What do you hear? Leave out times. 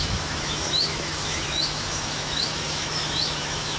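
Countryside ambience.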